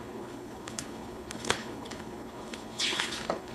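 A picture book's paper page being turned by hand: a soft swish and rustle about two and a half seconds in, with a second brushing sound just after, and a couple of faint taps earlier.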